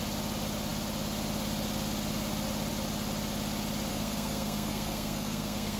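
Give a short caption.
Engine-driven circular sawmill running steadily while its large blade cuts a log and the carriage moves.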